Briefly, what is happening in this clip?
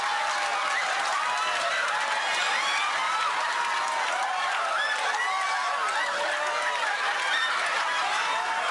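Sitcom studio audience cheering, whooping and applauding, many voices calling over one another without a break.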